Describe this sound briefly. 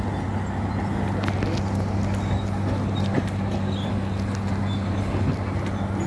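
Steady low mechanical hum, like an engine or machinery running without change, under a constant rush of outdoor noise, with a few faint knocks.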